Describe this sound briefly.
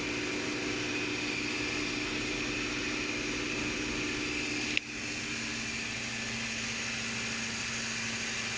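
Napkin tissue paper making machine running steadily.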